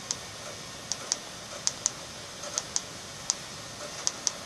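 A dozen or so light, sharp clicks, many in pairs about a fifth of a second apart, coming every half second to a second.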